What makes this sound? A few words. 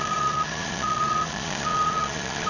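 reversing alarm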